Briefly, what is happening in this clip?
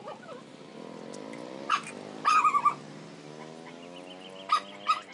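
Puppies giving short, high yips and whimpers.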